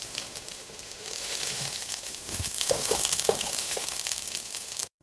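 Hot oil sizzling and crackling in a frying pan where breaded fish patties have been shallow-fried, with many small pops; it cuts off abruptly near the end.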